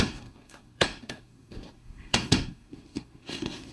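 Plastic DVD cases being handled: a string of sharp clicks and knocks, about seven in all, the loudest pair about two and a half seconds in, with a short soft rustle near the end.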